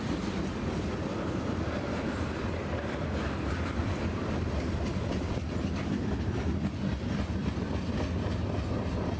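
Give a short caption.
Freight train of tank cars rolling past close by: a loud, steady rumble of steel wheels with a continuous clickety-clack on the rails.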